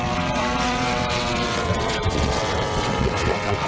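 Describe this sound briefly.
Engine and propeller of a radio-controlled model warbird running in flight and making repeated passes.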